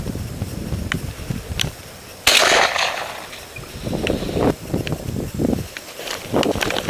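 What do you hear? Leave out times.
Four shotgun shots, each a sharp blast with a short ringing tail.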